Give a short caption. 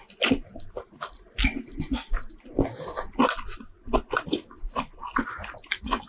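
A person chewing and slurping thick noodles in beef broth, close-miked: a run of short, wet mouth noises with a few longer slurps.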